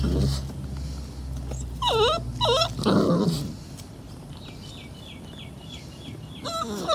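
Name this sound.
puppy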